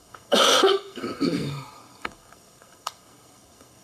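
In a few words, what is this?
cough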